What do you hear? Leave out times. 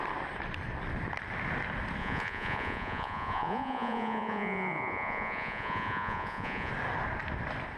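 Ice hockey play heard from a skater's body-worn camera: continuous scraping of skate blades on the ice with low rumble of movement on the microphone, scattered stick and puck clacks, and players' voices in the rink.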